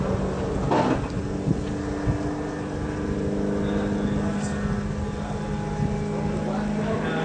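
Piston engine and propeller of an aerobatic plane droning overhead as a steady hum, growing louder near the end as the plane comes closer. A sharp knock about half a second in.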